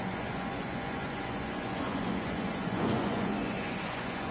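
A steady, loud mechanical hum, swelling slightly about three seconds in.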